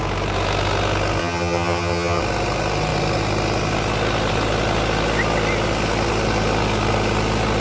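Sonalika MM-35 tractor's diesel engine running steadily as it pulls a disc harrow through tilled soil, its note shifting slightly about two and a half seconds in.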